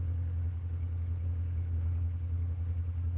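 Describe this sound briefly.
Diamond DA20's four-cylinder piston engine and propeller idling steadily, heard inside the cockpit as a constant low drone.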